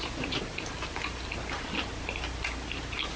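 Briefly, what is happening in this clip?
A person chewing a mouthful of breaded fried chicken sandwich: faint, irregular crunches and wet mouth clicks.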